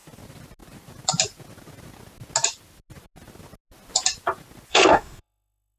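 A few faint, sharp clicks at a computer, about five in all and spread over several seconds, the loudest about four and a half seconds in, against near silence.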